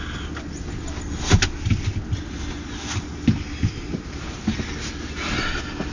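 Soft bumps and shuffling of a man sitting down and leaning back on the padded cushions of a camper van's bed, with a few dull knocks, the loudest about one and a half seconds in, over a low steady hum.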